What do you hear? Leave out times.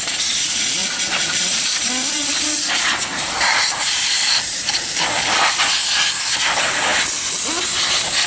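Compressed-air hose blowing dust out of an open desktop computer case: a loud, continuous hiss with a few brief breaks.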